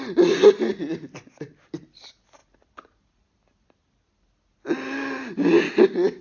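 A man crying hard: two loud wails a few seconds apart, each a held moan that breaks into choppy sobs, with a few short catches of breath between them.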